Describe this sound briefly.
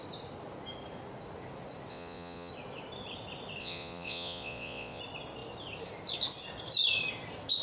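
Wild songbirds singing in woodland.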